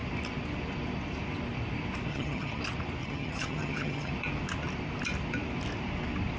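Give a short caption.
A person chewing and biting food: scattered small crunches and mouth clicks at an uneven pace over a steady background hiss.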